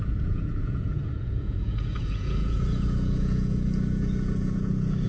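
Car engine running and tyre rumble, heard from inside the moving car's cabin. It is a steady low drone, and the engine hum grows stronger about halfway through.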